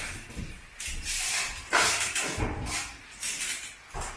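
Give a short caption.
Steel drywall knife scraping and spreading joint compound along a ceiling joint in repeated strokes, with many short clicks and taps between them.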